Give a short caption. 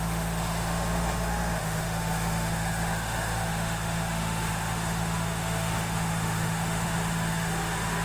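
Sonalika RX 50 tractor's diesel engine running steadily at low revs.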